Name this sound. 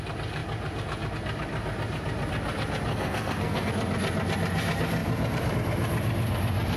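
train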